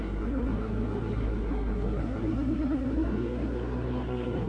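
Kawasaki Z900's inline-four engine running at a steady speed while riding, with a faint high whine above it. The sound changes abruptly near the end.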